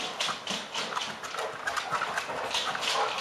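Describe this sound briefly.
Dogs' running footsteps.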